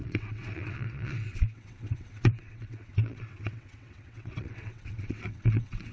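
ATV engine running steadily nearby, with a series of sharp knocks and rubbing from the camera being handled and moved against the rider's gear.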